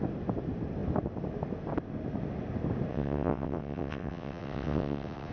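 Wind buffeting the microphone over choppy harbour water stirred by a docking ferry, with water sloshing and a scattering of short sharp clicks and slaps.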